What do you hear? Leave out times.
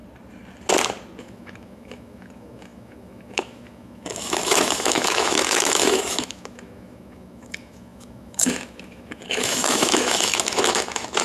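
Doritos tortilla chips being bitten and chewed.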